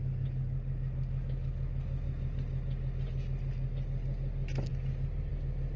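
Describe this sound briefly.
Fishing boat's engine running steadily with a low hum, and a couple of short knocks as the wire-mesh fish traps are handled at the rail.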